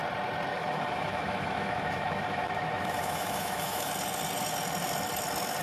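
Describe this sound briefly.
Homemade wood lathe running while a hand-held turning tool cuts into the inner rim of a spinning wooden mug blank: a steady motor hum under a continuous scraping, rasping cut.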